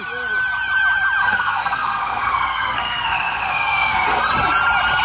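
Several police car sirens sounding at once, a mix of slow wails and rapid yelps, growing steadily louder.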